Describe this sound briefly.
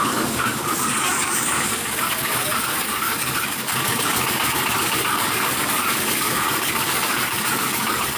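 Kirloskar 15 HP diesel engine running steadily under power, turning a belt-driven machine.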